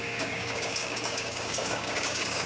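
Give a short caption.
Hoshizaki commercial ice machine running.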